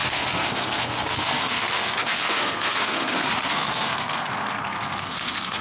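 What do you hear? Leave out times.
Birdseed pouring from a bag onto gravel.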